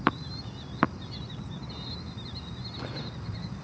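A tennis ball bounced twice on a hard court before a serve, two short sharp taps about a quarter second and a second in. Under them is a faint, steady high chirping.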